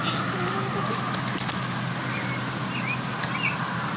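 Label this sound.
birds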